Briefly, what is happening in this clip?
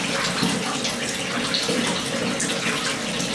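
Water running steadily into a bathtub from the tap, with small splashes as a puppy is washed in it.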